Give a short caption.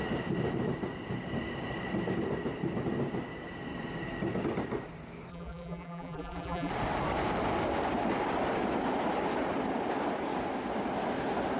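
Metro-North M7A electric multiple unit pulling away.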